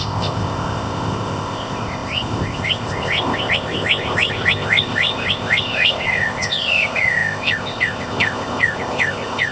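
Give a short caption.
Male northern cardinal singing from a treetop.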